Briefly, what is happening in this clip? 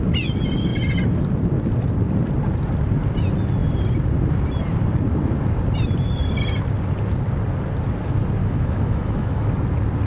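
Wind buffeting the microphone over a steady low rumble.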